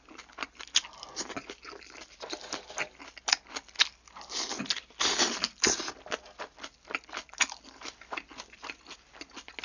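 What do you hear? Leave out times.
Close-miked chewing and crunching of seasoned raw green onion and grilled pork belly: a steady run of small wet crunches and mouth clicks, with a few louder bursts now and then.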